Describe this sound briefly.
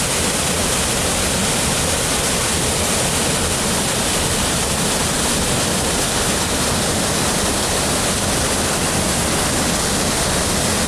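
Poulanass Waterfall, a narrow cascade pouring down a rock gorge, rushing steadily: an even, unchanging noise of falling water.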